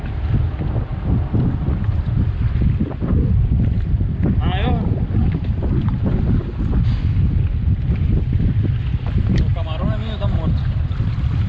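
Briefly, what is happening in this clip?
Wind buffeting the microphone in a low, fluctuating rumble, with water slapping against the hull of a small open boat.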